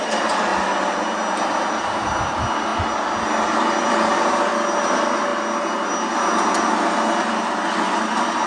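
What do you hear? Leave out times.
Taurus Hexa Stryker robot vacuum cleaner running on a tiled floor: its suction motor and spinning side brushes give a steady whirr as it sweeps up grass and dirt.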